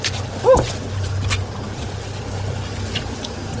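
A man's short whoop of excitement about a second in, over the steady low hum of the boat's outboard motor running. Two sharp clicks come right at the start, and a few faint ticks follow.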